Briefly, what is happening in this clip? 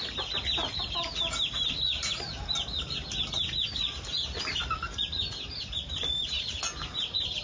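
Chickens cheeping.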